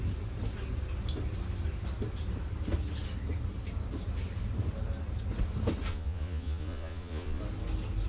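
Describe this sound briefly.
A Volvo B5LH diesel-electric hybrid double-decker bus on the move, heard from inside on the upper deck: a steady low drivetrain and road rumble with scattered rattles and knocks from the body.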